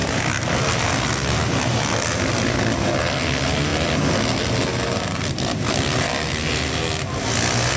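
Engines of several racing sport ATVs (quads) running together, loud and steady with no break.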